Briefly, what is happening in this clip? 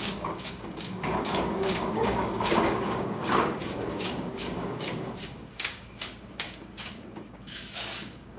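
Hand-held salt grinder being twisted, a quick run of small clicks and crunches.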